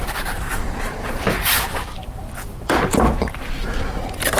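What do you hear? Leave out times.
Cardboard packing being pulled and shifted in the box around a steel motorcycle jack: scattered rustles, scrapes and short knocks.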